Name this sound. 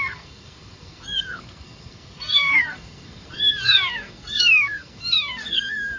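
kitten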